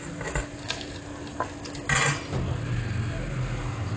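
Kitchenware knocking against a metal cooking pot as grated coconut is tipped into the rice and green gram porridge: a few light clinks, then a louder clatter about two seconds in, followed by a low rumble.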